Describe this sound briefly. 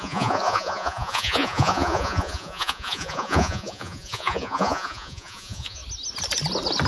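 A double-bladed kayak paddle driving a canoe.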